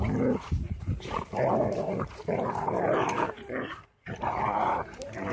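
Dogs growling during rough play-fighting, a run of irregular rough bursts with a brief break about four seconds in.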